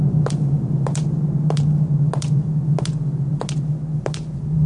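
Evenly paced footsteps, each a short sharp click, about three every two seconds, over a steady low hum.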